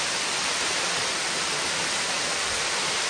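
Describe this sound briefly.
Tall waterfall pouring down a rock face into a plunge pool: a steady, even hissing rush of falling water.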